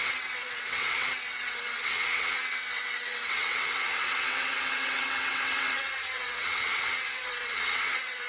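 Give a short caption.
Dremel rotary tool with a grinding stone running at speed and grinding into the package of a MOS 6581 SID chip, cutting back to expose the stub of a broken pin.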